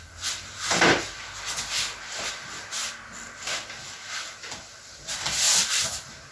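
Hands rubbing and pressing on a clothed lower back during a manual back massage: faint fabric rubbing, with one short, louder sound about half a second in.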